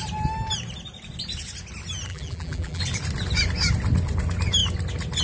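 Whistling ducks in a shallow pond: wings flapping, with short, high, falling whistled calls coming again and again.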